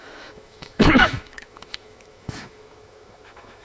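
A man coughs once, briefly, about a second in, followed by faint marker-on-paper ticks as writing begins.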